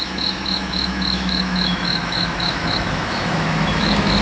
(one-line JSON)
{"title": "草湳溼地, 埔里鎮桃米里, Taiwan - Sound of insects", "date": "2016-07-13 05:05:00", "description": "early morning, Sound of insects, birds sound\nZoom H2n MS+XY", "latitude": "23.95", "longitude": "120.91", "altitude": "584", "timezone": "Asia/Taipei"}